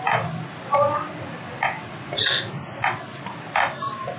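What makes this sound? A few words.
clicks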